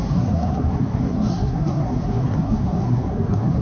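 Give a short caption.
Steady road and engine noise of a vehicle cruising on the highway, heard from inside the cabin: an even low rumble with no distinct events.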